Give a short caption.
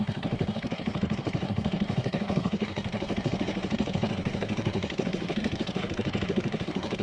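Yamaha YFZ450's single-cylinder four-stroke engine, freshly installed, running through an NMotion full aftermarket exhaust system. It idles steadily for about half the time.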